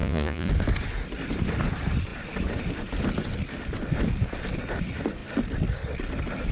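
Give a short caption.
Mountain bike descending a dry dirt singletrack: wind buffeting the microphone, tyres rolling over dirt, and frequent rattles and knocks from the bike over bumps, with several sharp clicks.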